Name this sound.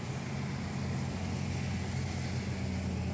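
truck engine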